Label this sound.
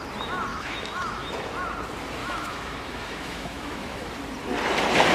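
splashing water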